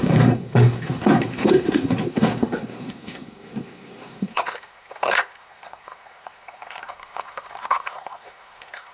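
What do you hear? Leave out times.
Duct tape being pulled off the roll, torn into strips and pressed onto a cardboard disc, heard as irregular short bursts of ripping and crackling with light handling knocks.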